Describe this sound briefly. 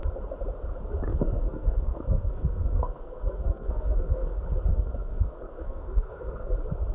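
Low, churning rumble and gurgle of a stony river's current heard underwater, through a submerged camera.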